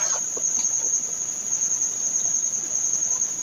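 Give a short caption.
A steady, high-pitched insect trill, typical of crickets, runs throughout. Over it come scattered soft clicks and smacks of someone eating with the fingers and chewing, a few of them sharper.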